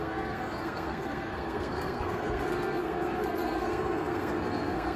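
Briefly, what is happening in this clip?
Model train running on the layout: a long rake of model hopper wagons rolls over the track with a steady rolling noise and a steady motor hum, growing slightly louder as the train passes.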